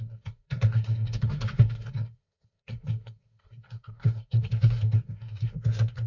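Rapid typing on a computer keyboard: a quick run of key clicks that stops briefly about two and a half seconds in, then carries on.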